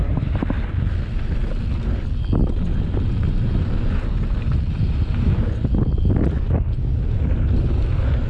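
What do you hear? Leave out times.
Wind rushing over the microphone and tyres running on loose dirt as a mountain bike descends a dirt jump trail, with frequent rattles and knocks from the bike over the bumps.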